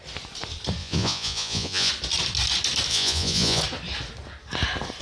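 A small dog scuffling on a fabric sofa: a dense run of rustles and scratchy clicks, loudest in the middle, with a shorter burst near the end.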